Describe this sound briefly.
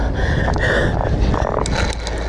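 A man gasping and groaning with effort while he strains to haul a big fish up on a heavy rod. Several short, falling groans are heard.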